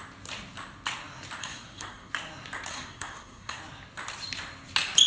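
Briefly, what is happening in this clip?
Table tennis rally.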